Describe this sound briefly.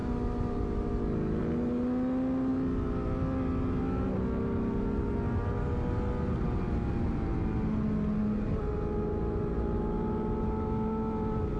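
Sport motorcycle's inline-four engine heard from the rider's seat, running at mid-to-high revs through a run of bends, its pitch rising and falling with the throttle several times. Low wind rush is on the microphone throughout.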